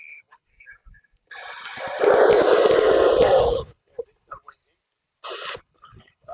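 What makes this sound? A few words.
radio transceiver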